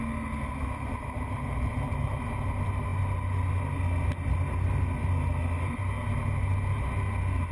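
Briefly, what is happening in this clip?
Onboard sound of a racing motorcycle lapping a circuit at speed: the engine revs up through the gears.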